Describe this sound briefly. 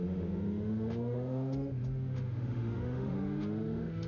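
Superbike's inline-four engine accelerating hard through the gears.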